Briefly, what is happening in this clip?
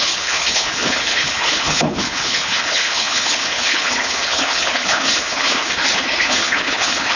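Water sloshing and splashing in a plastic bucket and on a tiled floor as a bathroom is washed by hand.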